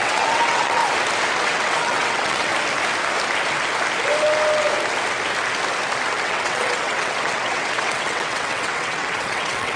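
A large audience applauding steadily, with a few voices calling out over the clapping near the start and about four and a half seconds in.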